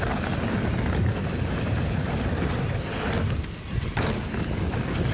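Steel hardtail mountain bike riding down a trail: steady wind rush on the action camera's microphone over tyre and chain rattle. About three and a half seconds in it goes briefly quieter as the bike pops into the air, then a knock as it lands.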